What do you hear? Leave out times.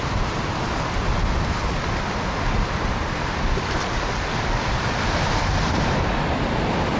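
Ocean surf washing and breaking on a rocky shore, with wind buffeting the microphone.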